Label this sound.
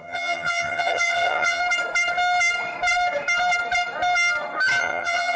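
horn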